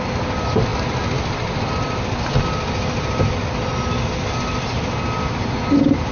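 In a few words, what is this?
reversing alarm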